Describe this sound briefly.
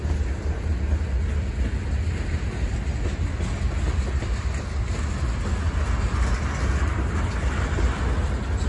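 Freight train cars (covered hoppers and a tank car) rolling past on the rails: a steady, loud rumble of steel wheels on track.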